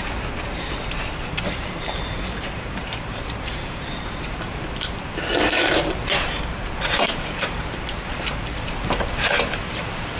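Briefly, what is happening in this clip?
Hand-eating of pakhala, rice soaked in water: fingers working the wet rice in a steel bowl and mouth sounds of eating, with scattered small clicks and clinks.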